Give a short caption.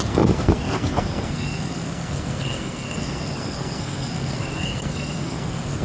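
Night insects chirping: a steady high trill, with shorter, lower chirps coming and going.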